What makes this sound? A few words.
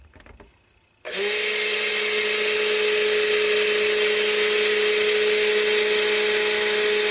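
immersion blender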